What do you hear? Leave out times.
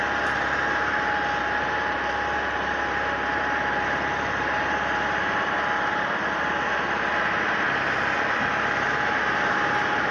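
Massey Ferguson 385 tractor's four-cylinder diesel engine running hard under load on loose dirt.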